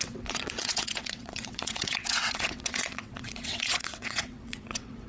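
Foil booster-pack wrapper crinkling and crackling in quick, irregular bursts as it is pulled from the box and handled.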